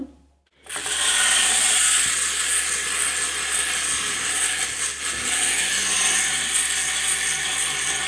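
Small clockwork wind-up toy whirring as its motor runs and it moves across a hard tabletop. It starts about half a second in.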